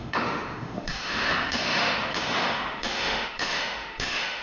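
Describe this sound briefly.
Hammer blows on a length of old exhaust pipe, driving a new carrier bearing onto a drive shaft through a bearing-race driver; each blow rings in the pipe.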